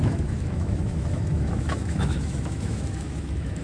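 A car being driven, heard from inside the cabin: a steady low engine and road rumble, with a couple of light clicks about halfway through.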